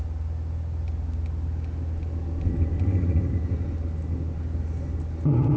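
Vevor 5 kW 12-volt diesel air heater's exhaust running through its start sequence: a low steady rumble that swells about three seconds in, then turns suddenly louder with a deep hum about five and a half seconds in as the heater ramps up.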